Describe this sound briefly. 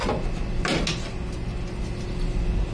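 Scattered clicks and knocks of hand tools and metal parts while the bolts of a pop-up headlight assembly are being taken out.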